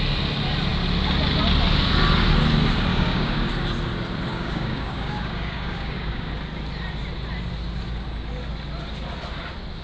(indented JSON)
{
  "title": "Yongle Rd., Tongluo Township - Small town market",
  "date": "2017-02-16 10:04:00",
  "description": "Market selling sound, Small town market, Traffic sound",
  "latitude": "24.49",
  "longitude": "120.79",
  "altitude": "154",
  "timezone": "Asia/Taipei"
}